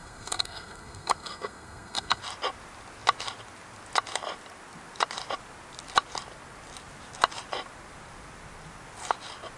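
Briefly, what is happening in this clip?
Knife chopping red pepper on a wooden cutting board.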